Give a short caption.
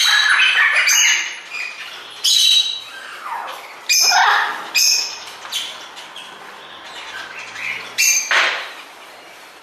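Parrots calling.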